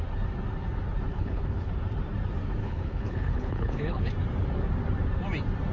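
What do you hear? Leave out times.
Steady low road noise inside a car's cabin while driving at highway speed: tyres and engine making a continuous rumble.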